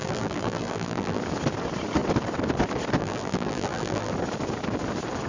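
Wind rushing over the microphone and water spraying up beside a fast-moving boat, with irregular knocks as the hull meets the waves.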